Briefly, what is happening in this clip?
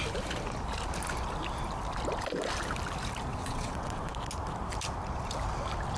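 Water sloshing and splashing as a hooked pike thrashes at the surface close to the bank, over a steady low rumble.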